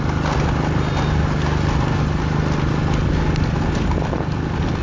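Steady running noise of a ride along a road, with a low hum and a few sharp knocks.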